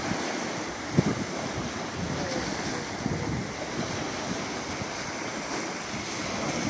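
Sea waves washing and breaking on a beach, a steady surf noise, with one sharp knock about a second in.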